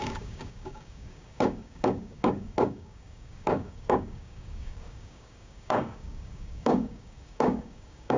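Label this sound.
hammer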